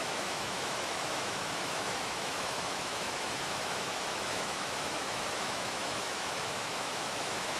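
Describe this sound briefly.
Ono Falls, a tall waterfall, pouring steadily: a constant, even rush of falling water.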